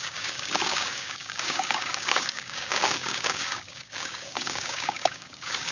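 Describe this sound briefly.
A gritty grey block crumbling between the hands, its crunchy grains pouring and trickling into a basin of water in a continuous patter of fine clicks and splashes.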